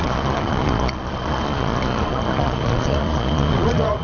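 City street noise: traffic rumble with people talking in the background, and a faint steady high whine throughout.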